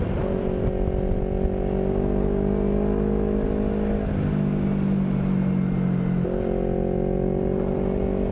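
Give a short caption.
Yamaha R25's 250 cc parallel-twin engine running through a 3Tech Racing Evolution aftermarket exhaust while riding, heard from on the bike. The engine note is steady, and its pitch glides and steps up and down several times with the throttle.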